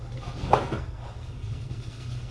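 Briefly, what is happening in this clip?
Scattered knocks and clunks of things being handled, like a cupboard or drawer being opened and closed.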